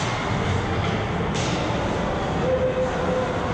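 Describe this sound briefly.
Steady rumbling ice-arena ambience during a hockey game, with a few faint short scrapes or taps from the play on the ice.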